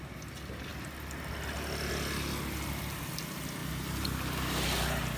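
Motor vehicle engine running in street traffic, a steady low hum that grows louder around four and a half seconds in as it passes.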